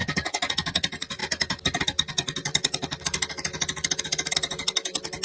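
Steel point scraping and chattering as it is twisted into pine, cutting a curled shaving: a fast, even run of ticks, with a thin high whine joining about three seconds in.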